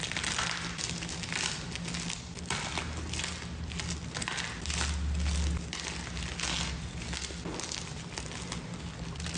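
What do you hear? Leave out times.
Gym chalk blocks and reformed chalk chunks crushed between the hands: a continuous run of uneven dry crunches and crumbling cracks as the blocks break apart into powder.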